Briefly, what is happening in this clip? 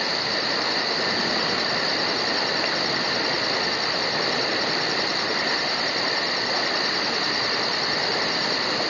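Night insects, crickets, trilling steadily in several overlapping high-pitched layers, one of them a very high, fast, even pulsing.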